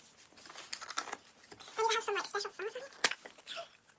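A child's high voice murmuring indistinctly about halfway through, over soft rustling of hands working modelling dough on paper, with one sharp click a little after three seconds.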